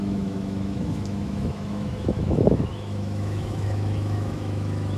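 A motor running steadily with a low hum, and a brief louder burst of noise about two and a half seconds in.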